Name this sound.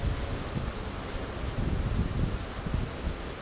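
vehicle horn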